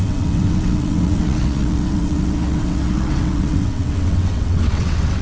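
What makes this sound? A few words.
bus engine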